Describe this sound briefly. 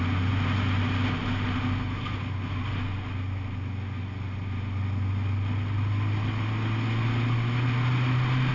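Honda CBF600 SA's inline-four engine running under way, its note climbing and dropping with throttle and gear changes, with wind rushing over the microphone.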